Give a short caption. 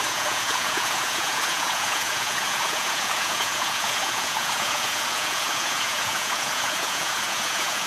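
Steady rush of a small forest stream running over rocks.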